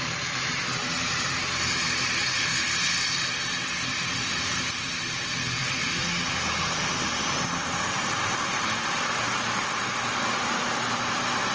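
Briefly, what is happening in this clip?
Twin-turboprop ATR airliner running on the ground, a steady propeller drone with a low hum.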